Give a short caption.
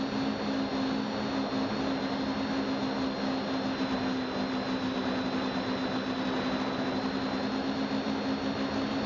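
Quadcopter's electric motors and propellers running steadily, picked up by the onboard camera: a steady low hum with a faint high whine that drifts slightly in pitch.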